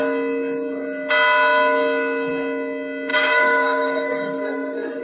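Church bell tolling: a stroke about a second in and another about two seconds later, each ringing on and slowly fading into the still-sounding tail of the stroke before.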